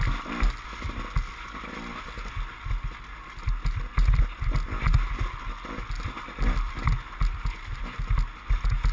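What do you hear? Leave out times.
KTM enduro motorcycle ridden hard along a muddy trail, its engine running under load with constant low rumbling and buffeting.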